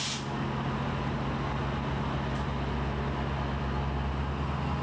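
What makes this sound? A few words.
diesel locomotive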